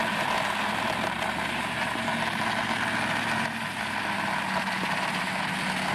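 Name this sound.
vehicle engine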